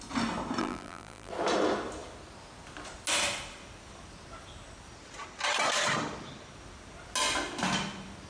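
Metal cooking pot and dishes being handled and set down at a kitchen sink and counter: about six separate knocks and clanks, the sharpest about three seconds in and about five and a half seconds in, the latter ringing briefly.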